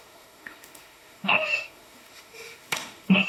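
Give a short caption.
A few brief, scattered voice sounds and clicks in a small room, with quiet room tone between them.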